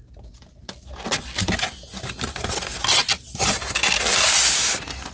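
Cardboard box being handled and opened: scattered knocks and scrapes, then a longer scraping rustle from about four seconds in as the lid slides off.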